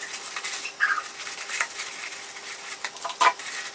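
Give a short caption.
Crepe paper and clear sticky tape being handled as fringed strips are pressed onto a paper cone: irregular crinkles, clicks and taps, with a few short squeaks.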